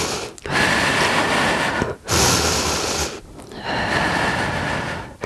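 A woman breathing audibly in and out, about four long breaths, each a second or more, with short pauses between them.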